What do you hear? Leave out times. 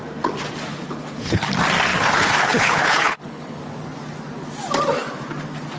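Tennis racquets striking the ball in a rally, a few sharp pops.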